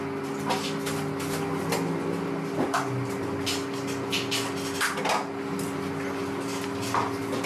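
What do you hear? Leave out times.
Scattered clicks and knocks from rolls of carpet underlay being handled and laid on the floor, over a steady hum.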